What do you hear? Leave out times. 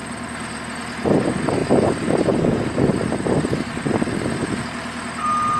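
JCB skid-steer loader's diesel engine idling steadily.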